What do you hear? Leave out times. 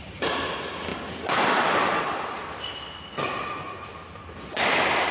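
Badminton rackets striking a shuttlecock in a rally.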